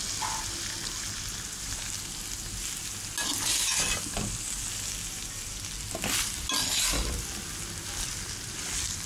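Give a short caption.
Vegetable fried rice being stirred and tossed in a metal pot over the heat.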